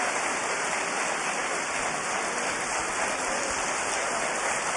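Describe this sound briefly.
Studio audience applauding steadily and at length, a dense, even clapping that neither builds nor fades.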